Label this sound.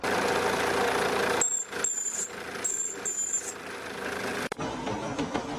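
model train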